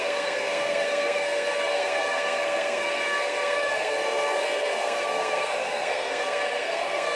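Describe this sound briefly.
Steady whine of a small electric motor or blower.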